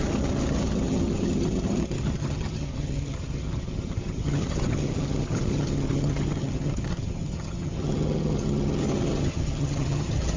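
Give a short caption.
Trophy truck engine heard loud from inside the cab at race pace, its pitch rising and falling as the throttle is worked.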